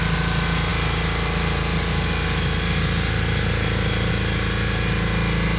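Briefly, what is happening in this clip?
Valpadana walk-behind tiller's 8 hp Lombardini engine running steadily as it tills garden soil.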